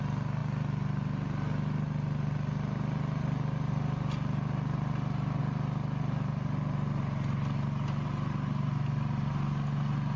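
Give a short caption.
Engine of a 1970 Sears SS14 garden tractor running steadily under load as the tractor pulls a disc harrow through loose garden soil.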